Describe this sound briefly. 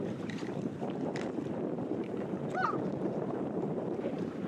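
Steady rush of river current around a drifting inflatable raft.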